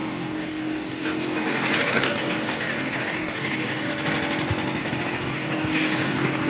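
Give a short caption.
Battery-powered backpack sprayer's pump motor running steadily, with a steady hum and the hiss of pesticide spray from the lance.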